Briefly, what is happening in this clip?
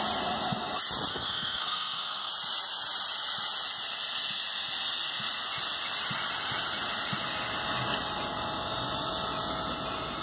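Czechoslovak class 498.1 'Albatros' steam locomotive venting steam with a loud, steady hiss. After a cut, a series of regular exhaust chuffs joins the hiss as the locomotive pulls away.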